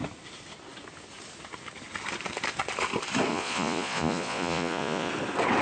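A dog splashing through shallow water at a run, with quick uneven splashes that start faint and grow louder, and the loudest splash just before the end.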